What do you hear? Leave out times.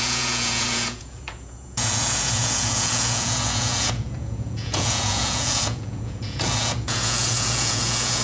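MIG welding aluminum plate.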